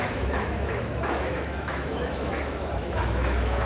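Table tennis ball clicking against table and bat, a handful of sharp taps under a second apart, over the chatter of a busy playing hall.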